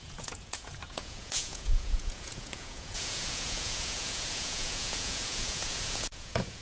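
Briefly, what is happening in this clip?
Bushcraft knife chopping into a wooden pole.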